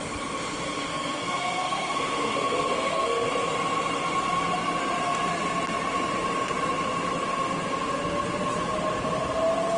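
DB Class 442 Talent 2 electric multiple unit pulling out of the platform, its electric drive giving a steady high whine with fainter tones that dip and then climb in pitch as it gathers speed. A single sharp click about five and a half seconds in.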